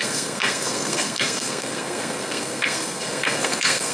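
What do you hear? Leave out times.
Chalk writing on a blackboard: a string of about nine sharp, irregular taps and short strokes as the chalk meets the board.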